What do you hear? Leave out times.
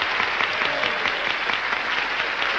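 Studio audience applauding steadily, dense clapping throughout.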